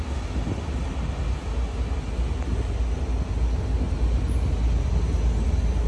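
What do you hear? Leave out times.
Diesel-hauled commuter train rolling past at close range.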